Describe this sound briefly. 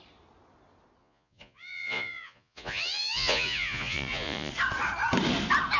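Cat meowing.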